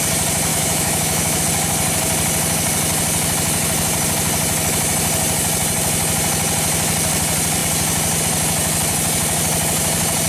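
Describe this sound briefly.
Large band sawmill running, its blade cutting lengthwise through a teak log.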